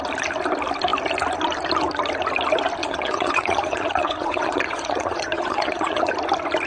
Soundscapes > Other
251006 Albi Ruisseau de Caussels Downstream rock stepbridge - In riffle - Hydrophone resting flat
Subject : Hydrophone recording near the downstream rock stepbridge of Ruisseau de Caussels. Here in the Riffle. Microphone placed under a few rocks to hold it inplace. Date YMD : 2025 October 06 Location : Albi 81000 Tarn Occitanie France. WIth a DIY piezoelectric hydrophone. Weather : Nice sunny day. Low to no wind. Processing : Trimmed and normalised in Audacity. Notes : Thanks to Felix Blume for his help and instructions to build the microphone, and Centre D'art le Lait for organising the workshop to build the DIY hydrophone. Note Rivers are low. Tarn probs has 1m less and Ruisseau Caussels some 30cm less.
under-water, Ruisseau-de-Caussels, FR-AV2, 81000, Hydrophone, Tascam, Albi, riffle, In-riffle